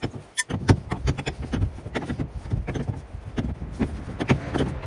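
Steel wrench clinking and tapping on metal control-cable fittings on an aluminum boat's gunwale, loosening the old steering controls: a run of irregular sharp clicks and knocks.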